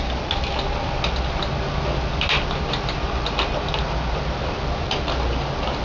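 Scattered small clicks and taps of the pushrod cover tubes on a Harley-Davidson Ironhead Sportster V-twin being pushed down and turned loose by hand, with one sharper click about two seconds in.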